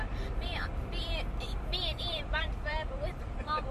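A child's high voice in short sung and spoken phrases over the steady low rumble of a car cabin.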